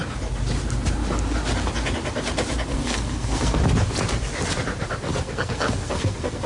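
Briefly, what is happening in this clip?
A dog panting faintly and rapidly while humping a plush toy duck.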